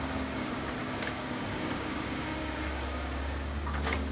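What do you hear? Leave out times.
Caterpillar crawler excavator's diesel engine running steadily under load as it digs and swings dirt into a dump truck, a deep hum with steady engine tones.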